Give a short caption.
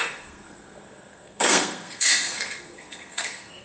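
An aluminium pressure cooker, its lid and steel pots being picked up and set down on a gas stove and counter. Irregular metal clattering and knocking, with about a dozen louder knocks among lighter clinks.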